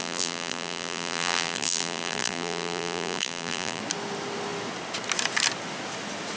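Handling noise from a handheld camera: scattered light clicks and rustles, one sharp click a little past the middle and a quick run of clicks near the end, with a faint hum heard twice in between.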